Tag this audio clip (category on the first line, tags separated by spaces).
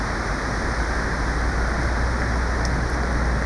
Soundscapes > Nature
phenological-recording raspberry-pi artistic-intervention soundscape field-recording weather-data Dendrophone sound-installation data-to-sound